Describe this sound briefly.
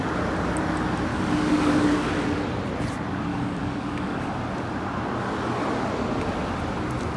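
Street traffic.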